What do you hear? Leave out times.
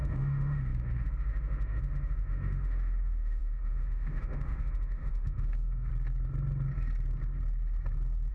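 2013 Honda Foreman ATV's single-cylinder engine running steadily while under way, heard close up from the front rack, with scattered clicks and rattles over it.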